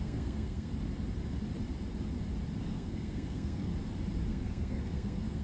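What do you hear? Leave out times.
Steady low rumble of an airliner's jet engines and airflow, heard inside the passenger cabin.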